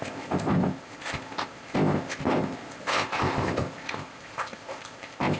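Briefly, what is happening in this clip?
Cases of cat food being set down and dropped into a pickup truck's bed.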